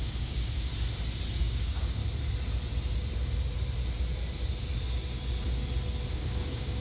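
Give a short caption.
Trains rolling past close by on the tracks alongside, their wheels and cars rumbling and clattering.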